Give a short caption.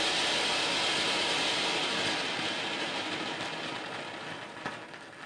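Gudiya brand red Matka flowerpot, a clay-pot ground fountain firework, hissing loudly as it sprays sparks.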